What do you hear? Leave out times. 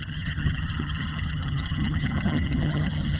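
Muffled underwater noise picked up by a submerged camera.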